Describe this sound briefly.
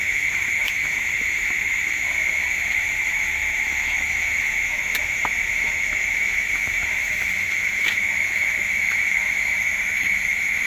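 Night insects chorusing: a steady, unbroken high-pitched trill, with a few faint clicks.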